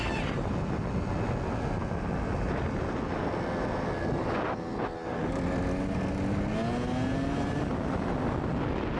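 Kawasaki dirt bike engine running hard at speed, with heavy wind rush on the helmet camera. About halfway through the engine drops off briefly, then its pitch climbs steadily as it accelerates again.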